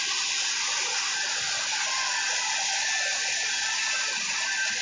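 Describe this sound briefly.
Tractor-driven flour mill (atta chakki) running, a steady rushing grind.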